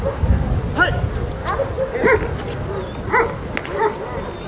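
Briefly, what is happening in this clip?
A dog barking repeatedly.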